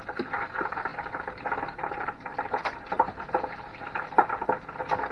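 Hot oil crackling and bubbling in a countertop deep fryer as fish fries: a dense, busy patter of small pops.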